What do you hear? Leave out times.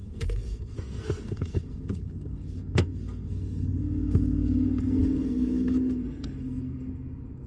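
BMW engine running and being revved from the accelerator pedal.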